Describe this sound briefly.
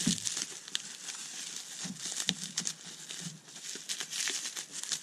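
Bubble wrap crinkling and rustling in irregular crackles as it is handled and pulled off a boxed figure.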